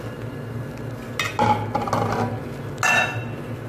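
Small metal bowls clinking as they are picked up, tipped over a mixing bowl and set down. There are a couple of light knocks about a second in and a louder, ringing clink about two and a half seconds in.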